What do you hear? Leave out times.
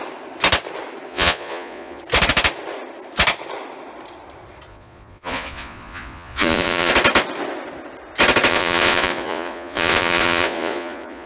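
1943 Thompson M1A1 submachine gun firing .45 ACP on full auto. A short burst comes first.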